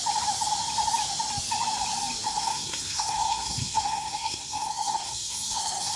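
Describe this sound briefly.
Steady, high-pitched chorus of insects in the trees.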